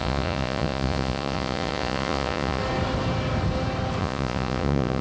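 Heavy ship or dockside machinery running steadily: a constant hum of several steady tones over a low rumble.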